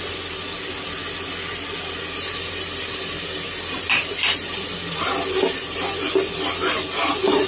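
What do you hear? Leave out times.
Onion-tomato masala frying in hot oil in an aluminium pressure cooker, sizzling steadily as the spices roast.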